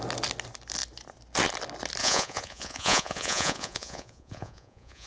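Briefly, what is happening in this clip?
Foil trading card pack wrappers being torn open and crumpled by hand, in repeated bursts of crinkling and tearing with sharp crackles, with short quieter gaps between packs.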